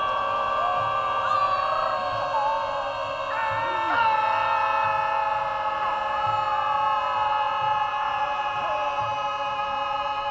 Tempeltofu, by Tomomi Adachi, composition for voices, vuvuzelas, bicycles and trombones.